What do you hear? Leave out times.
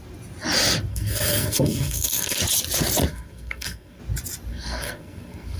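A deck of tarot cards being shuffled by hand, faint: the rasp of card edges sliding against each other comes in several short spells, with a few light clicks later on.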